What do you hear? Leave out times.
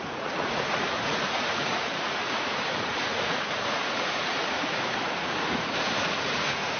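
Sea surf washing onto a beach.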